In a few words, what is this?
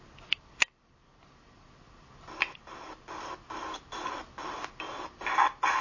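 footsteps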